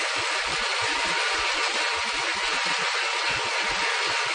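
Ellis 1800 series horizontal bandsaw running, its blade cutting dry through the thick steel wall of a compressed-gas cylinder: a steady hiss with faint irregular low knocks underneath.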